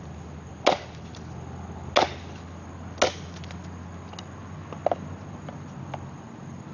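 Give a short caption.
Elk Ridge parang machete chopping into a wooden branch held across a log.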